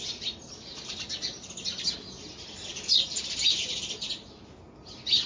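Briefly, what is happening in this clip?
House sparrows chirping: many short, sharp chirps, one after another, thickening in places into bursts of overlapping chirps from several birds.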